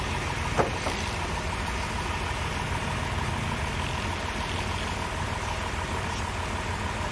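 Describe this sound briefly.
Forklift engine idling steadily.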